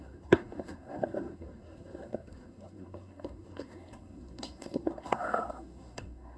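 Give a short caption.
Fingers poking and squeezing slime: a string of sharp clicky pops and wet squelches.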